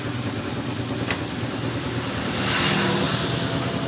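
A motor engine running steadily, growing louder with a hissy swell about three seconds in and then fading, with a single sharp click about a second in.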